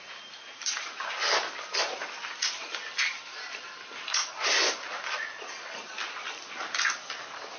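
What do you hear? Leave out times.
Close eating sounds of a meal taken by hand.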